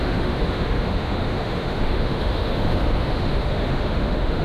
北海坑道, Nangan Township - in the Readiness tunnel
walking in the Readiness tunnel, Sound of the waves, For tourists and build a small pier